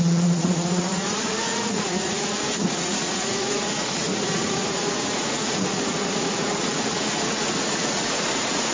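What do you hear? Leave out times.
KZ2 shifter kart's 125cc two-stroke engine heard onboard at racing speed, its loud note climbing and dropping again and again as it is driven hard around the circuit.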